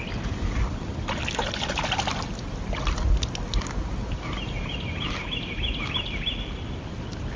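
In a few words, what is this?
garden hose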